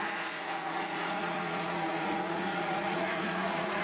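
Several race car engines running at speed together as a pack of cars laps the oval, their steady tones overlapping without a break.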